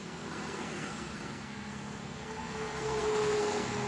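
Steady background drone of a running vehicle engine. It grows louder about two and a half seconds in and eases off near the end.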